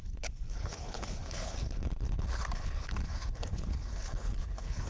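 Skateboard wheels rolling on concrete, a steady low rumble mixed with wind buffeting the microphone. A few sharp clicks and knocks from the board come through along the way.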